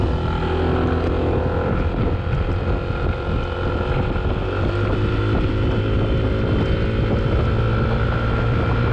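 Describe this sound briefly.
Yamaha NMax scooter's single-cylinder engine pulling at road speed.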